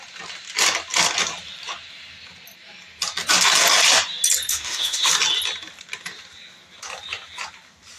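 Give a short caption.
Plastic food packet crinkling in the hands as it is handled and torn open, in several short rustling bursts.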